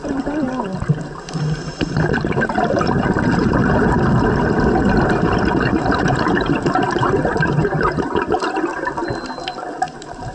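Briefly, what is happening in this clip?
Underwater sound picked up by a diving camera: a steady wash of water noise with crackling, swelling louder in stretches, and three short bursts of hiss.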